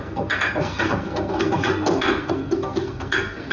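Grand piano played inside the case by hand: irregular sharp clicks and taps over short, muted notes repeated on one pitch.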